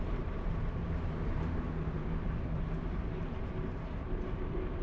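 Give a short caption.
Steady wind rush on the microphone of a camera riding on a moving bicycle, with the rolling hiss of tyres on a paved bike path.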